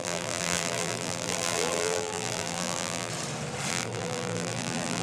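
Engines of several demolition derby cars and pickups running loud and revving hard, the pitch rising and falling as they push against each other in a pileup.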